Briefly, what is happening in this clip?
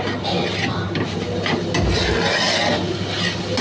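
Metal spatula stirring minced chicken filling in a kadai, with irregular clicks and scrapes of the spatula against the pan.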